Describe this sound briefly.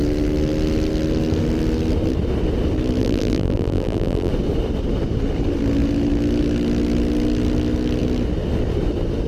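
Dirt-bike engine running hard under acceleration, its pitch climbing and breaking off several times as it shifts gears. Heavy wind rumble on the helmet-mounted microphone.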